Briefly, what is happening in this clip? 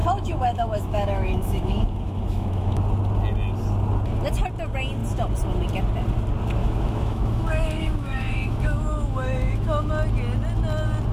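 Mitsubishi Lancer Evolution heard from inside the cabin at motorway speed: a steady low drone of engine and road noise on a wet road.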